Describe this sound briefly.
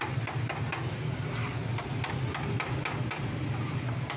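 Metal spatula chopping and scraping chicken on a flat steel griddle: rapid clanking strokes in runs, over a steady low hum.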